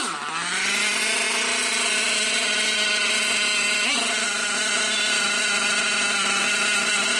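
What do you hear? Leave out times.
OFNA X3 Sabre RC car's small nitro glow engine running fast and steady with a high buzzing note.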